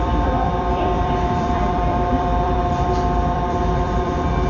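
Steady electrical hum with several high steady tones over it inside a 3000A-series subway car standing at a station: the car's on-board equipment running while the train waits.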